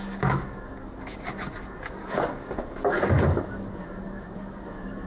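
Handling noise on a desk: a sharp knock about half a second in, light rustling, then a heavier thump and rubbing about three seconds in, as a styrofoam packaging tray and small parts are moved.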